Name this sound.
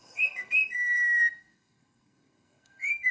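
parakeet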